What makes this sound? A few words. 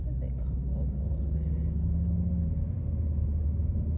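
car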